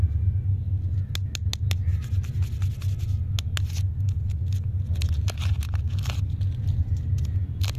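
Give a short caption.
Plastic candy wrappers crinkling and crackling as fingers unwrap toffee lollipops, in irregular short spells, over a steady low hum.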